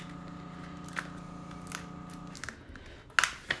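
A water cooler humming steadily, a low hum with a higher whine above it, that cuts off a little over halfway through. Light taps and rustles of transfer tape and paper being handled on a table, louder near the end.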